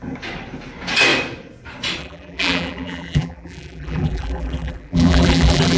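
Cloth rustling as fabric is smoothed and positioned under a sewing machine's presser foot, then about five seconds in the domestic sewing machine starts stitching with a fast, even clatter, the loudest sound.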